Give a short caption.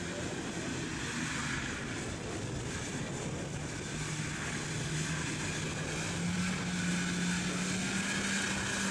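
Land Rover Defender's engine pulling through a muddy, waterlogged track, growing louder as it approaches. Its note rises and holds steady under load.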